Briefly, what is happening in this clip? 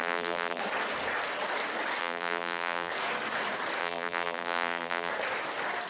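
Audience applauding.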